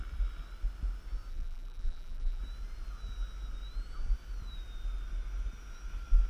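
Wind buffeting the microphone as a low, gusty rumble, with the faint high whine of a small RC delta-wing plane's motor and propeller overhead, rising and falling in pitch as it flies.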